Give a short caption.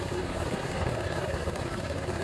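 Skid steer's engine running steadily, heard from the operator's seat inside the cab.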